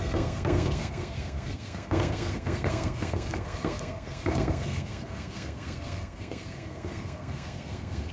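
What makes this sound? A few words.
whiteboard eraser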